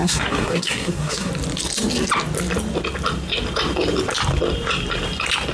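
Close-miked wet chewing and lip-smacking of a person eating, with many short sticky mouth clicks.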